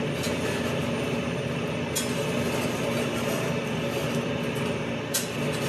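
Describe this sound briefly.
Steady roar of a commercial kitchen's gas range and overhead exhaust hood, with a few light clicks of a metal spatula against the black steel crepe pans.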